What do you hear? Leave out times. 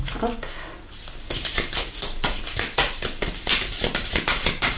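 A deck of oracle cards being shuffled by hand: irregular bursts of crisp card-on-card rustling and flicking, with a few dull thumps.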